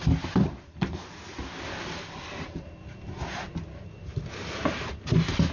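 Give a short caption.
Large cardboard box being handled by hand: stretches of scraping and rustling with a few sharp thumps.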